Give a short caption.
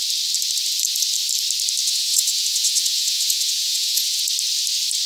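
Steady high-pitched hiss with many faint, irregular ticks scattered through it.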